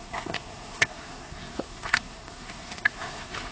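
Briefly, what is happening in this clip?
Thick paint being churned by a bare hand and arm in a plastic bucket.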